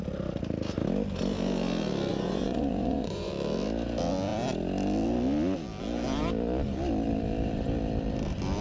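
Dirt bike engine heard on board while riding, its pitch rising and falling as the throttle opens and closes through the gears, with a short throttle-off about five and a half seconds in.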